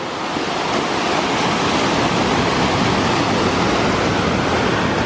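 Whitewater of the Merced River rushing over boulders in a steady, dense rush of noise.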